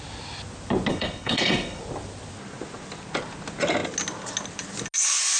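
A few light knocks and ringing metal clinks. Then about four and a half seconds in, an angle grinder switches on and spins up with a rising high whine and hiss.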